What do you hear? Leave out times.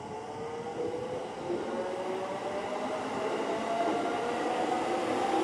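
JR East E231-series Yamanote Line electric train pulling away from a station platform.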